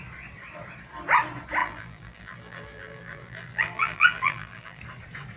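Hunting dogs barking at a wild cat: two barks about a second in, then a quick run of three or four barks about three and a half seconds in.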